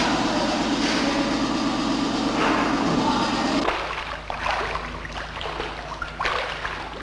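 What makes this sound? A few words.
machinery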